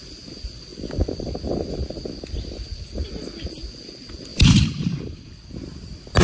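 Two firework bangs: one about four seconds in that fades quickly, and a second near the end followed by a dense crackling burst. Before the first bang a steady high insect trill runs, and it stops at that bang.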